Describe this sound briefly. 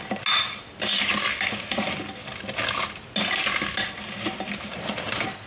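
A white plastic spoon stirring and tossing chunks of raw mango coated in oil, vinegar and spices in a cut-glass bowl, scraping and knocking against the glass in an irregular rhythm.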